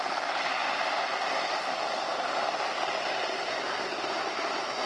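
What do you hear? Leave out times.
Westland Sea King helicopter in flight: its turbine engines and rotors make a loud, steady drone.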